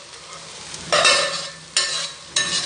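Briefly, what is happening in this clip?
A metal spoon clinking and scraping against metal cookware as thick chicken curry is spooned out of a saucepan and spread over boiled rice in an aluminium pot.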